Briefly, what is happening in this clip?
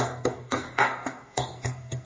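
Wooden pestle pounding dried pomegranate seeds (anardana) in a wooden mortar.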